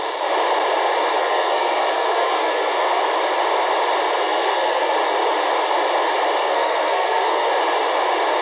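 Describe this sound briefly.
Steady hiss from an FM radio receiver tuned to the SO-50 amateur satellite's downlink, with no voice coming through.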